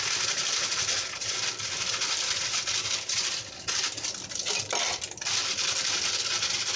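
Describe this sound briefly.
Dry brownie mix being poured from its plastic pouch into a plastic mixing bowl.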